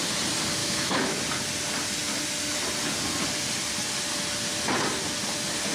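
Mucking loader working: a steady hissing machine noise with a faint hum, broken three times by short sharp knocks as its bucket digs into loose rock.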